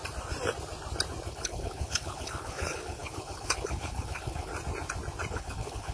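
Close-up eating sounds of a man eating crab and rice by hand: chewing with scattered sharp clicks and smacks, over a steady low rumble.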